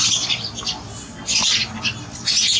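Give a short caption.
Knife cutting into a pineapple, a series of short, crisp slicing and scraping strokes, some coming in quick clusters.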